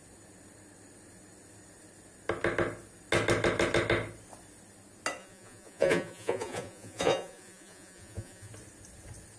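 Rectangular glass baking dish holding cake batter knocked in quick ringing taps: a few about two and a half seconds in, a fast run of about seven a second later, then scattered single taps and short groups that fade out.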